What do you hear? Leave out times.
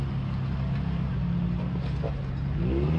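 Off-road truck engine running steadily at low revs.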